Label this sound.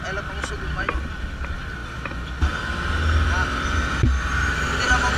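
boat motor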